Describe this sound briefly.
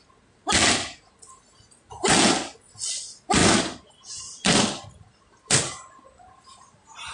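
Boxing-glove strikes landing on Muay Thai pads during pad work.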